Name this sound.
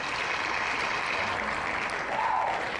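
crowd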